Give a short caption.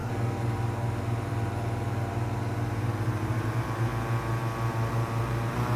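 Petrol-engine inflator fan running steadily as it blows cold air into a hot-air balloon envelope. This is the cold-inflation stage, before the burner is lit.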